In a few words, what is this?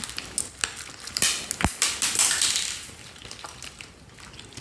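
slime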